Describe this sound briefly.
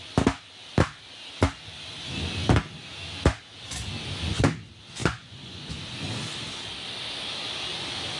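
Latex balloons bursting one after another as a shop vac sucks them in.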